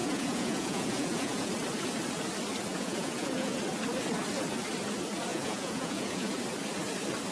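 Steady rushing of a waterfall, an even wash of falling water with no breaks.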